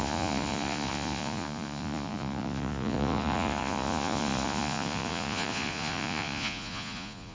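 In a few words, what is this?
car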